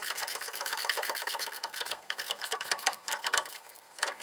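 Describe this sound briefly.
Socket ratchet clicking in fast, uneven runs while a nut is run down on the rear shock absorber's lower mounting bolt.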